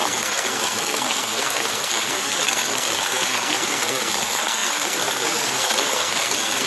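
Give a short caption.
Steady rainfall, an even, unbroken wash of rain noise.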